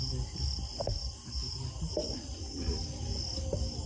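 Crickets chirping in a steady, pulsing high trill over a low rumble. Two sharp clicks about a second apart, the first about half a second in, stand out as the loudest sounds, with a fainter click near the end.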